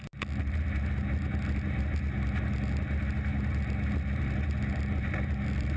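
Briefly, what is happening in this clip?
Aluminium Anytec 750 SPD boat under way at speed, its 250 hp Evinrude outboard running at a steady pitch under the rush of water along the hull.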